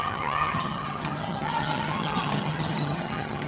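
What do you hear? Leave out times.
A basketball bouncing on a hardwood gym floor during play, with players and spectators shouting and calling out throughout.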